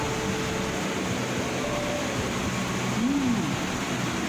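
Steady heavy rain, a loud even hiss, with a short rising-and-falling hum about three seconds in.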